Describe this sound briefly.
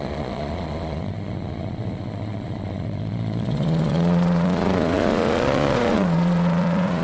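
1974 Chevrolet Corvette V8 fed by a Holley 4150 600 cfm vacuum-secondary carburetor, idling steadily.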